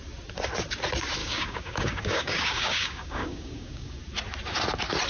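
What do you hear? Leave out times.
A paperback manga volume being handled and opened: two spells of soft paper rustling with crisp page flicks and taps.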